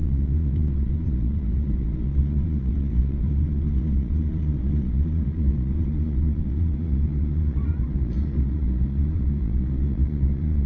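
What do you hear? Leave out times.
Airliner cabin noise from a window seat over the wing on final approach, flaps extended: a steady low rumble of engines and airflow, with a faint high whine.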